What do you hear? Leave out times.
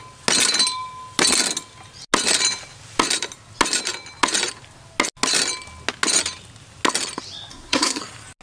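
A cleaver chopping a raw pork leg, meat and bone, on a wooden chopping board.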